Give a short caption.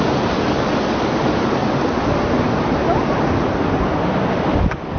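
River water rushing over rocks in shallow rapids: a steady, fairly loud rush that dips briefly a few times.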